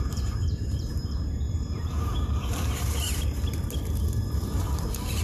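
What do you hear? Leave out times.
Small birds chirping in repeated short phrases over a steady low rumble, with a few brief rustling bursts.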